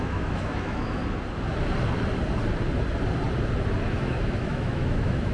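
Steady outdoor urban background noise, mostly a low rumble, with no distinct events standing out.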